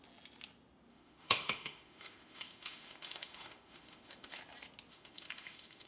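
A sharp knock on a stainless steel saucepan about one and a half seconds in as a pat of butter goes into it, followed by the crinkling of the paper butter wrapper being folded and handled.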